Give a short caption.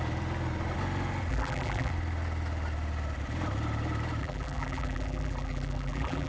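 Honda CD125T Benly's 125 cc air-cooled parallel-twin four-stroke engine running under way.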